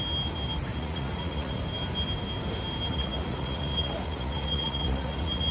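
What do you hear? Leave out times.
Steady low rumble of aircraft maintenance hangar noise with a continuous high-pitched whine over it and a few faint clicks.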